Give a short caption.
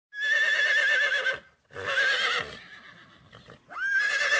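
Horses whinnying.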